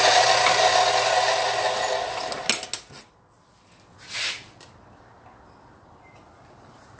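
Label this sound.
mitre saw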